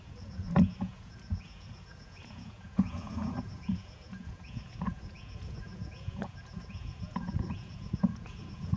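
Forest background sounds: a high, fast pulsing trill repeating in short runs, and a short falling chirp repeating roughly every half second. Scattered soft thumps and knocks come through underneath.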